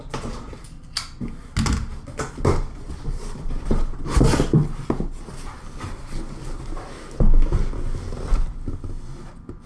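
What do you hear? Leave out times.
A taped cardboard shipping box being opened by hand and a foam packing insert pulled out of it: scattered knocks, thumps and cardboard rustles.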